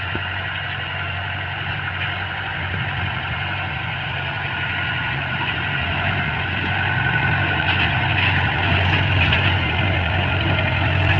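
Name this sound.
tractor engine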